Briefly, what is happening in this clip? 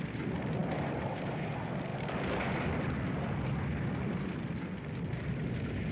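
Steady rumbling crash noise on an old film soundtrack, standing for a suspension bridge's deck breaking up and falling into the water.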